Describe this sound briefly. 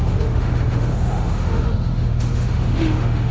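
Freight train of covered hopper cars rolling past a grade crossing: a steady low rumble of steel wheels on rail, with brief clatter now and then as the wheels cross rail joints.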